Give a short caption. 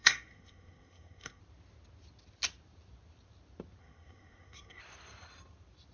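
Small plastic food packets pulled apart by hand: a few sharp snaps.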